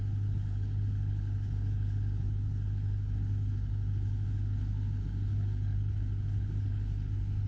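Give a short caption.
Motorboat engine running steadily under way, a constant low drone, with water rushing past the hull.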